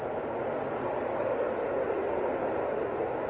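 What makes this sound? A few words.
jet aircraft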